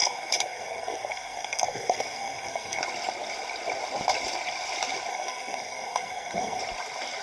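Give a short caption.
Underwater pool sound heard from a submerged camera.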